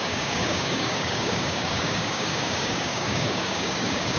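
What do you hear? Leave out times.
Paltau waterfall in a narrow rock gorge: a steady, unbroken rush of falling water.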